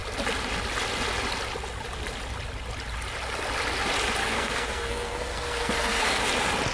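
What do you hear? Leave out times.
Small waves washing onto a rocky shore.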